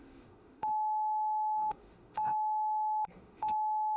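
Censor bleep: a steady, single-pitched beep tone near 1 kHz, sounding in about one-second stretches with short gaps between, blanking out a spoken answer.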